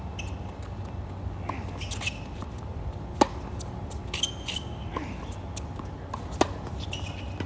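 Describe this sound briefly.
Tennis rally on a hard court.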